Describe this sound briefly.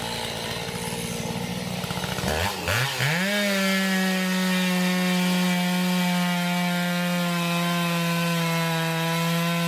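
Two-stroke chainsaw running at full throttle, cutting into a gum (eucalyptus) trunk, its engine note sagging and recovering as the chain bites.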